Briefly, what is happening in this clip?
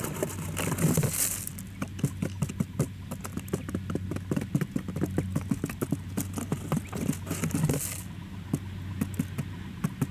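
Quail pecking at scattered grain on cardboard and dirt: rapid, irregular sharp taps.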